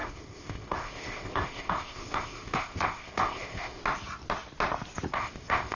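Chalk on a chalkboard as words are written: an irregular run of short taps and scrapes, a few a second, as each stroke of the letters is made.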